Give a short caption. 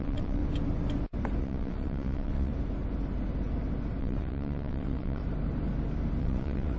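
Steady low rumble of a pulled-over car's engine idling.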